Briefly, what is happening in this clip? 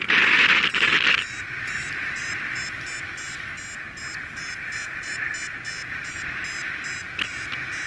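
Wind rushing over the microphone of a paraglider in flight, with a paragliding variometer beeping rapidly in repeated bursts, its climb tone as the glider gains height.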